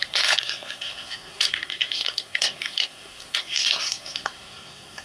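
A small wet-wipe sachet crinkling and crackling in the fingers as it is handled before being torn open, in irregular sharp crackles that stop about four and a half seconds in.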